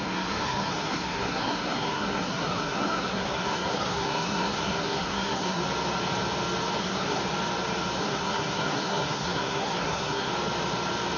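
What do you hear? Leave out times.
Vertical lathe running steadily while its tool bit cuts a groove into a large rotating metal ring: a continuous machine drone with several steady whining tones.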